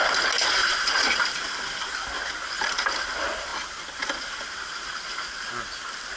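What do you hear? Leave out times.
Sea water lapping and splashing against shore rocks.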